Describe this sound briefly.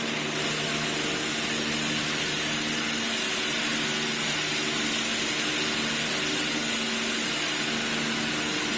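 High-pressure water jets from an automatic car wash's spray nozzles hissing steadily onto a car, over the constant hum of the wash's pump machinery.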